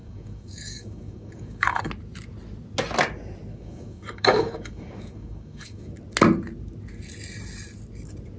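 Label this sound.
piping bag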